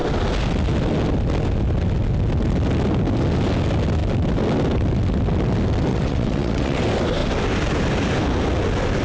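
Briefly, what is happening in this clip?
Freefall wind buffeting a helmet-mounted camera's microphone, a loud, steady rush.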